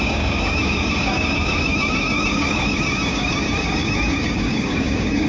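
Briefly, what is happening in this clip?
Class 707 electric multiple unit pulling into the platform and slowing to a stop, with a high electric traction-motor whine over steady wheel and rail noise.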